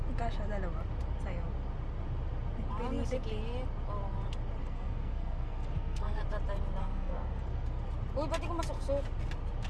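Steady low rumble of a running car heard from inside the cabin, with a few soft snatches of voices over it.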